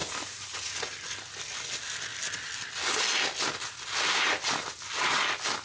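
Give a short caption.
Wet, sudsy sponges loaded with pine cleaner being squeezed by hand, in a series of squelching squeezes.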